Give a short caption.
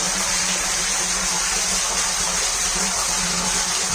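Water pouring from a 1-inch inlet pipe into a partly filled plastic water tank, a steady splashing rush of the stream striking the water as the tank fills. A steady low hum runs beneath it.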